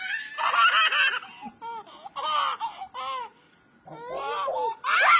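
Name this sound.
baby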